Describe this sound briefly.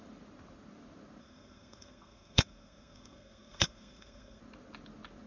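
Computer mouse clicking.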